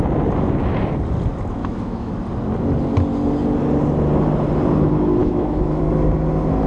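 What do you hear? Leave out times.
Small boat's motor running at speed, with a dense rush of wind and water over it.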